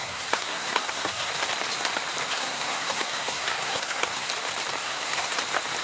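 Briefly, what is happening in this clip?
Steady rain falling on a tent, thick with the ticks of single drops, with a faint steady high tone underneath.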